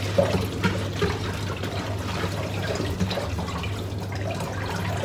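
Water splashing and dripping in a kitchen sink as leeks are rinsed in a plastic colander, with small scattered splashes throughout.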